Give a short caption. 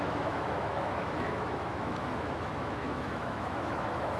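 Steady city street noise with vehicle traffic running, an even wash of sound with no sharp events.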